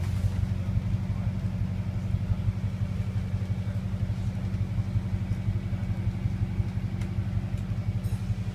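Double-decker bus engine running, a steady low drone with a fast, even throb, heard from inside the upper deck.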